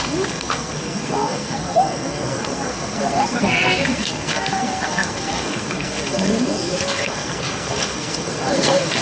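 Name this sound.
voices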